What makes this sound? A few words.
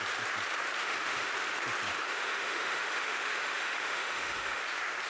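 audience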